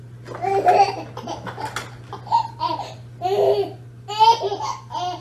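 A baby laughing in a series of short bursts, with some babbling.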